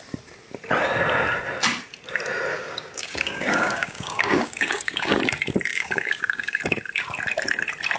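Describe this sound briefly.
Close-miked eating sounds: wet chewing, smacking and slurping of a soft, moist food, with many small lip and tongue clicks in an irregular run.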